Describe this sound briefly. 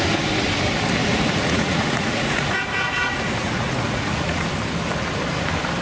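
Strong wind from a dust storm blasting the microphone.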